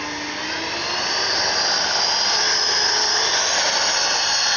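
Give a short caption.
Electric ducted fan of a radio-controlled F-86 Sabre jet model spooling up for the takeoff roll, a steady whine rising in pitch and growing louder.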